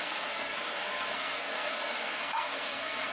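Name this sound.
metal lathe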